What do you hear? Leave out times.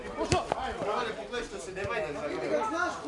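Indistinct men's voices calling out across a football pitch.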